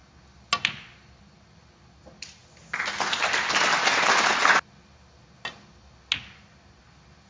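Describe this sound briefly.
Snooker balls clicking.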